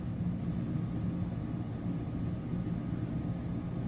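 A steady low hum or rumble. About four seconds in comes a brief vocal sound.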